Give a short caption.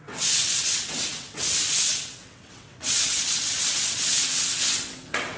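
Hand sanding of dried putty on gypsum board walls and ceiling.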